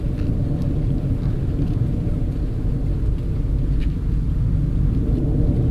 tandel, corn field
Inside a corn field. The silent atmosphere and the sound of the leaves, that move in the mild late summer wind. On a path nearby a horse moving uphill. Then the sound of a plane passing the sky.
Tandel, Kornfeld
In einem Kornfeld. Die stille Atmosphäre und das Geräusch der Blätter, die sich im milden Spätsommerwind bewegen. Auf einem angrenzenden Weg geht ein Pferd den Hügel hinauf. Dann das Geräusch von einem Flugzeug am Himmel.
Tandel, champ de maïs
Dans un champ de maïs. L’atmosphère immobile et le bruit des feuilles que déplace le vent d’une douce journée de fin de l’été. Sur un chemin adjacent, un cheval monte dans la colline. Puis le bruit d’un petit avion traversant le ciel.
Luxembourg, September 2011